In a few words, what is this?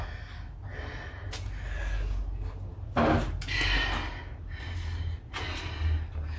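breathing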